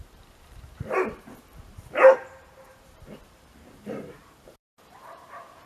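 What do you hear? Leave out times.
A dog barking, about six short separate barks.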